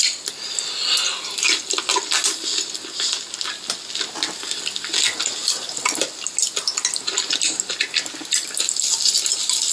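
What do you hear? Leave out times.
Close-miked wet squelching and sticky clicking of raw liver being handled and pulled apart by gloved hands, mukbang-ASMR style, a dense irregular crackle of small smacks.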